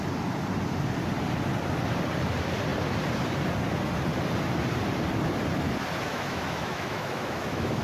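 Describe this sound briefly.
Waterfall water rushing in a steady, even hiss.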